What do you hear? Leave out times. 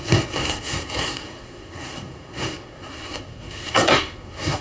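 Melted plastic being scrubbed off a glass-ceramic hob with a dark scouring pad: a quick, rasping back-and-forth rub in three spells with quieter pauses between them. One sharp click.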